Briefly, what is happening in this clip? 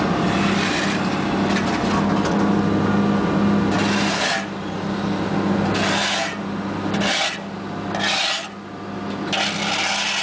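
Excavator's diesel engine running with a steady low hum, heard from inside the cab.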